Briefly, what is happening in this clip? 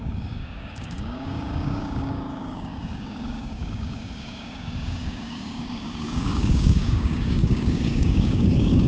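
Propeller and engine of a one-third-scale radio-controlled Mitsubishi A6M Zero on approach and landing.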